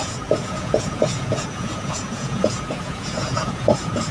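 Whiteboard marker writing on a whiteboard: faint scratchy strokes with a few short, sharp ticks spread through.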